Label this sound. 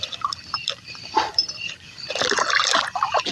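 water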